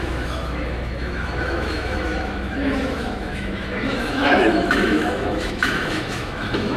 Altstadt-Nord, Köln, Deutschland - Cologne, Museum Ludwig, machines by Andreas Fischer
Inside the museum in the basement area - during an exhibition of sound machines by artist Andreas Fischer.Here a bird house with a metal spiral and a small stick. In the backgound the sound of other machines and visitors.
soundmap nrw - social ambiences, topographic field recordings and art places